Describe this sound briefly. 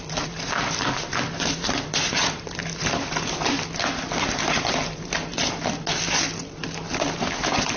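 Metal spoon stirring chopped shrimp and raw egg in a bowl, with irregular rapid clicks and scrapes as it knocks against the sides, along with the wet squish of the mixture.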